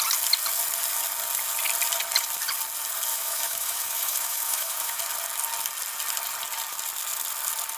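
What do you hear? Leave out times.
Karaage pieces deep-frying in hot oil in a pan: a steady sizzle with scattered sharp clicks and pops, bunched a few times.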